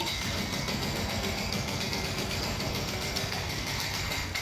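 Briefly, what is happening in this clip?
Yanmar excavator's engine running while its hydraulic breaker hammers at a concrete slab in rapid, steady blows.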